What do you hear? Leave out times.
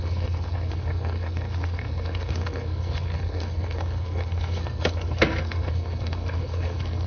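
Wooden spatula stirring apple slices simmering in a pot.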